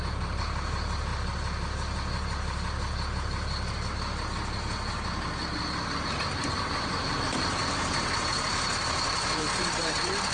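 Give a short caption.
Ford F650 medium-duty truck's diesel engine idling steadily, heard from inside the cab, with a thin steady high whine over the low engine hum.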